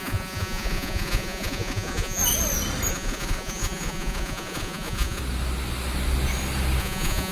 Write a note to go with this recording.
walking in the Street, Very hot weather, Many tourists, Traffic Sound, Sony PCM D50+ Soundman OKM II